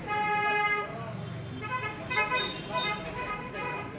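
A horn sounding: one held note for most of a second, then a run of shorter notes at changing pitches.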